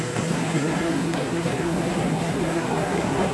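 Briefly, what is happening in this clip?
Heritage tram running along the track, heard from inside its carriage: a steady low hum and rumble of motors and wheels on the rails.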